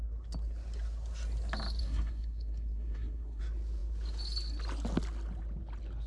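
Water splashing and sloshing as a hooked carp thrashes at the surface close in, in two main bursts, over a steady low rumble.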